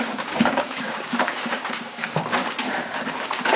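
Horse eating grain feed from a plastic bucket: irregular crunching and rustling as its muzzle works through the feed, with knocks as the bucket is pushed about.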